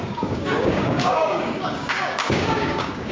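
Wrestlers' strikes and bodies hitting the ring, a handful of sharp smacks and thuds with two close together a little past the middle, over the voices of the crowd.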